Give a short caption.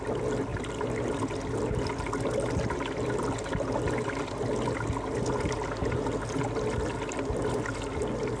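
Reef aquarium water circulation: steady trickling, gurgling water with a faint steady hum underneath. A few dull knocks stand out.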